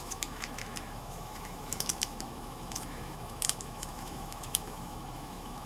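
Small plastic building-block pieces clicking and tapping as they are handled and pressed together: scattered faint clicks, with a few in quick succession about two seconds in.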